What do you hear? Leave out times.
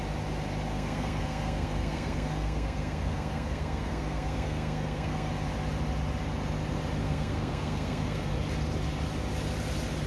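Engine of a sand-pumping (drager) machine running steadily with a low hum, over the rush and splash of water slurry from the pump hoses as sand is washed out of a barge's hold.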